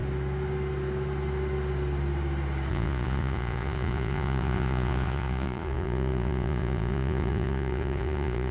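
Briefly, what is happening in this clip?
Engine sound of an RC tracked skid steer loader, a steady diesel-like hum that dips in pitch and comes back up several times as the machine works.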